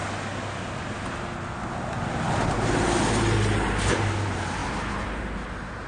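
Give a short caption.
A bus approaching and passing close by on the road.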